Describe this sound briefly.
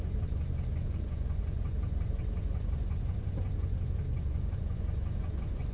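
Fishing boat's engine running at a steady idle, an even low hum that does not change.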